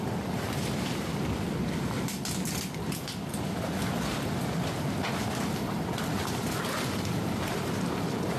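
Footsteps on a forest path and the brushing of bodies through dry banana leaves and undergrowth, with sharp crackles and snaps of dry leaves, most of them between about one and a half and three seconds in.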